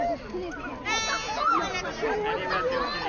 Nuit de Walpurgis, tous autour du feu.
30 April 2013, ~22:00